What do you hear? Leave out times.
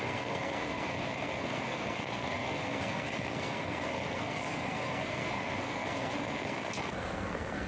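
Steady mechanical running noise of commercial kitchen equipment, shifting abruptly in tone a few times.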